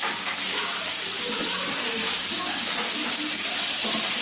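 Sliced tomato, onion and garlic sizzling steadily in olive oil in a frying pan over a gas flame, with a few light taps of the spoon stirring them.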